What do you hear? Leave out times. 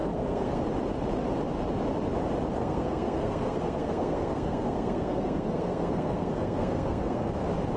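Steady wind rush over the microphone of a motorcycle at road speed, with the bike's engine and tyre noise underneath.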